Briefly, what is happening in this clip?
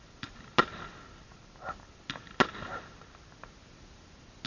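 Fireworks going off overhead.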